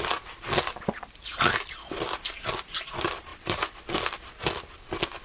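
Crushed ice crunched between the teeth and chewed, a quick run of crisp crunches, a few a second.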